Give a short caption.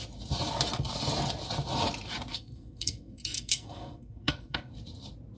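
Metal kitchen tongs clacking against each other and against a plastic bowl while tossing seasoned raw chicken wings. The clacks come irregularly.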